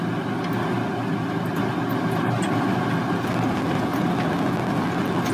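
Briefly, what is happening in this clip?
Steady low background hum, even throughout, with a few faint ticks.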